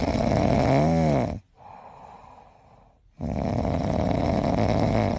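A sleeping cat snoring: two long, loud snoring breaths of about two seconds each, with a quieter breath between them. A brief pitched tone rises and falls near the end of the first.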